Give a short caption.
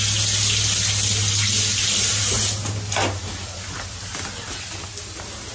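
Kitchen sink faucet running while hands are washed under it.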